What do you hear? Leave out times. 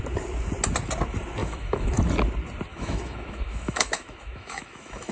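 Irregular clicks, taps and scrapes of trekking poles and boots on rock boulders during a scramble, with a low rumble of movement underneath.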